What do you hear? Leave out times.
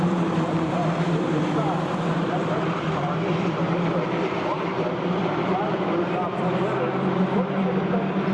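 A pack of mini stock race cars running together around a short oval, their engines rising and falling in pitch again and again as they accelerate down the straights and lift for the turns.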